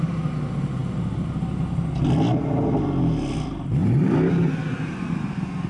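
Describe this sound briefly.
BMW coupe engine at a standstill, revved again and again in short blips over a steady idle, each one a quick rise and fall in pitch.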